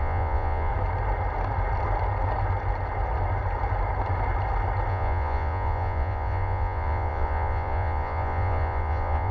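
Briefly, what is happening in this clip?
Bicycle riding over wet pavement, heard through a handlebar-mounted GoPro Hero 4: a steady low rumble of wind and road vibration with an even hiss of tyres on the wet road.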